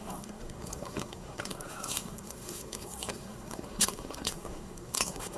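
A person chewing and biting soft cheesy bread, heard as faint scattered mouth clicks close to a headset microphone, the sharpest about four seconds in. A faint steady low hum runs underneath.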